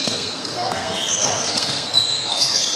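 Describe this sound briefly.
Basketball game in a gym: the ball being dribbled and bouncing on the hardwood court, with players and spectators shouting and calling out, echoing in the large hall.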